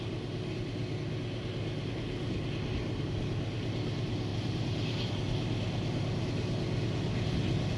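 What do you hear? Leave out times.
A consist of three diesel-electric locomotives hauling an iron-ore train, engines running with a steady drone that grows steadily louder as the train approaches.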